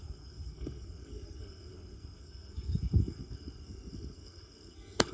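Steady high-pitched chirring of insects in the grass, with a low rumble swelling about two and a half seconds in. A single sharp crack comes about four and a half seconds in: a cricket bat striking the ball.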